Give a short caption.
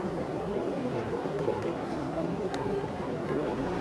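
Container ship under way, a steady engine drone with one held humming tone that swells and fades, over a haze of water and wind noise.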